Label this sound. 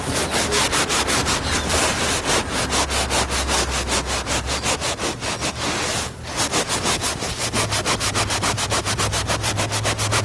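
scratching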